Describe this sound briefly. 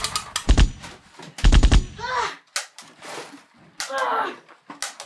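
A staged scuffle.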